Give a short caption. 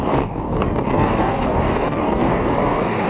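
Airflow buffeting the microphone of a camera on a selfie stick during a tandem paraglider flight, a loud, steady rushing with brief dips.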